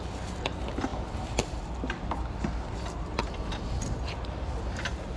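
Steady low rumble with scattered sharp clicks and rubs: handling noise from a chest-worn GoPro action camera as the wearer settles into a go-kart seat and the belts go on.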